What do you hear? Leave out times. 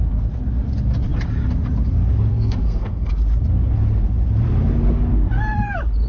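Willys jeep's engine running steadily at low revs, a heavy low rumble, with scattered clicks and knocks as it drives a rough off-road trail.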